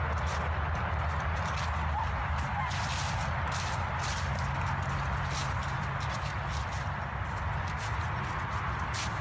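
Footsteps crunching and rustling through fallen leaves on a woodland path, irregular crisp steps over a steady low rumble of wind or handling on the phone's microphone.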